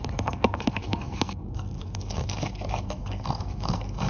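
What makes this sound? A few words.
handling noise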